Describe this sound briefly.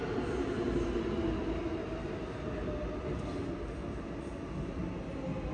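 Seoul Subway Line 7 electric train pulling into the station and braking to a stop, its motor whine falling in pitch over the rumble of wheels on rail.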